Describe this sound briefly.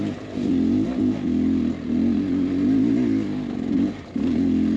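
Beta X-Trainer 300 two-stroke dirt bike engine revving up and down under riding throttle, with the revs dropping briefly several times as the throttle is rolled off.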